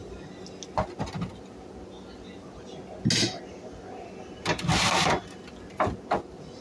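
Metal kitchen tongs clicking and knocking against a disposable aluminium foil pan as baked chicken wings are lifted out: a few faint scattered clicks, a louder clack about three and a half seconds in and a short clatter about five seconds in.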